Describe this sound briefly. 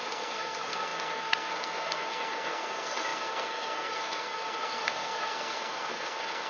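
Dense, continuous crackling and snapping of a burning building over a steady hissing noise, with a constant machine whine underneath.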